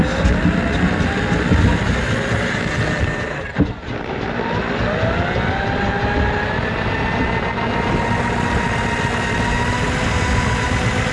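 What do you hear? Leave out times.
Electric drum drain auger running with a rising motor whine.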